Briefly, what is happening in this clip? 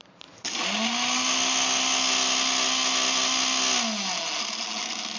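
Electric mixer grinder given one short run to coarsely grind ginger, garlic and fennel seeds.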